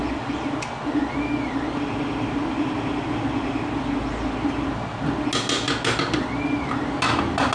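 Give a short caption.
Hard plastic parts being handled during gluing.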